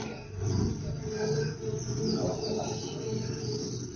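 Electric grater machine running with a steady hum while peeled cassava is pressed against its spinning grater disc, giving a continuous high rasping noise.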